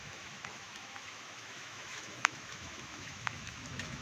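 Steady rain falling, a soft even hiss, with a few sharp taps of single drops landing close by, the loudest about halfway through.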